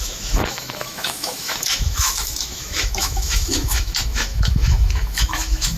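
Eating by hand: chewing and mouth clicks, with fingers tearing roti and picking chicken curry from a steel plate, making many short clicks and soft low thumps.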